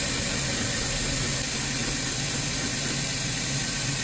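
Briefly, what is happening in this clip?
Belt grinder running, its abrasive belt grinding the steel cleaver blade with a steady hiss.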